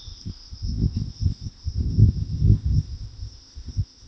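Insects chirring steadily in high, unbroken tones over a background of irregular low rumbles and thumps, which are loudest a little past the middle.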